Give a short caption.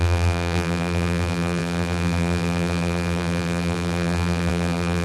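Steady low hum with a faint, thin high tone above it and light hiss: constant background room noise.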